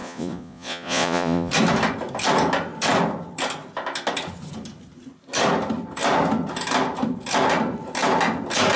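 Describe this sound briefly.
Ratcheting socket wrench turning a bolt on a furnace blower motor mount.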